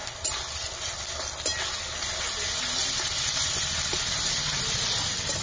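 Sliced onions and ginger-garlic-green-chilli paste frying in oil in a metal kadai, sizzling, with a metal spatula scraping and clicking against the pan as it is stirred. The sizzle grows louder about two seconds in.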